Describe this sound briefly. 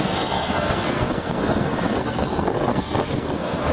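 Competition pulling tractor's tuned diesel engine running at full throttle under heavy load as it drags the weight sled, loud and steady, over-fuelled to the point of pouring black smoke.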